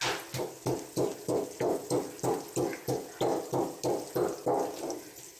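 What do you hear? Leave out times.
Wooden pestle pounding green chillies and ginger into a paste in a stone mortar.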